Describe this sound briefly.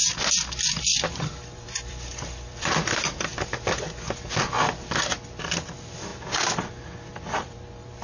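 Hand tools and metal parts of a disassembled Carter AFB carburetor clicking.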